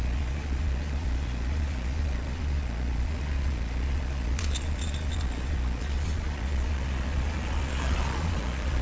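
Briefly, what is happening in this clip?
A car driving on a road: a steady low rumble of engine and road noise.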